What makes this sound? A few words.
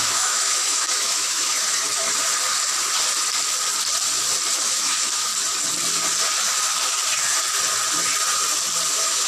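sizzling curry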